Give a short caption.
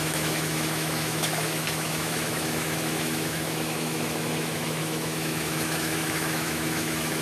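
Chicken curry sizzling and simmering in a metal pot, a steady hiss over a constant low hum.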